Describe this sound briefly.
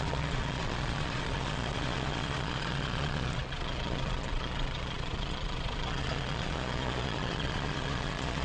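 A 4x4 vehicle driving along a rough dirt track, its engine running with a note that shifts up and down as the revs change, over steady tyre and road noise with a few light knocks.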